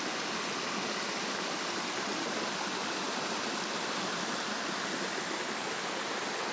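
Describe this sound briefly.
Steady rushing of a small waterfall, water tumbling over rocks in a white-water cascade.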